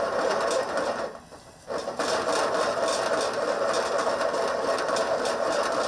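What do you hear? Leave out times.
Steady kitchen hum.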